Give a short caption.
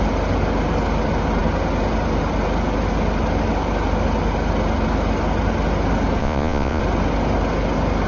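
Steady, even background noise with a low hum, unchanging, with no distinct events.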